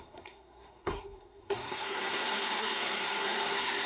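A knock about a second in, then a KitchenAid Artisan tilt-head stand mixer's motor switches on and runs at a steady whir, turning its dough hook through a thin mixture of warm milk, yeast and sugar.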